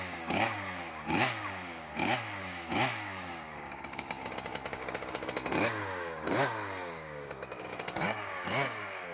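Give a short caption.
Small two-stroke kids' dirt bike engine running, its throttle blipped in quick sharp revs that each fall away.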